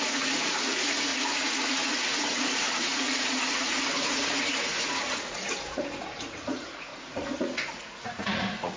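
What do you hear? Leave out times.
Low-level Armitage Shanks Compact cistern flushed by its lever into an Armitage Shanks Magnia pan.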